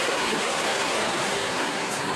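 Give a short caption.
Sea surf washing onto a sandy beach.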